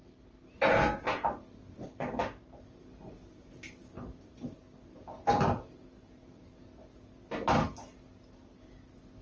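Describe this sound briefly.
A wooden spatula knocking against a cooking pot as boiled turkey wings are lifted out and set down on a metal oven tray: a handful of faint, separate knocks.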